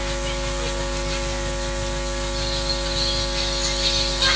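Steady electrical mains hum, a constant drone made of several fixed tones that does not change, with faint voices coming in near the end.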